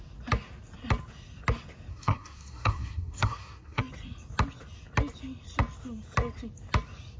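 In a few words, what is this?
basketball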